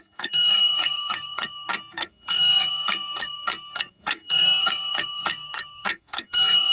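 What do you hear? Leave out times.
Alarm clock ticking rapidly.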